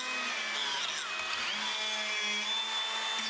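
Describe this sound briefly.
DeWalt 20V cordless die grinder running with a rotary burr, grinding and shaping a dry apple-wood spoon. Its motor whine is steady in level, but the pitch wavers and briefly sags a couple of times as the burr loads up in the wood.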